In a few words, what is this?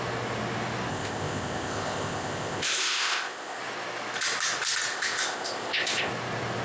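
rifle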